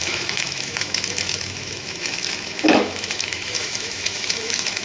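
Egg paniyaram batter frying in hot oil in a paniyaram pan: a steady sizzle with fine crackling ticks. One brief louder sound comes about three seconds in.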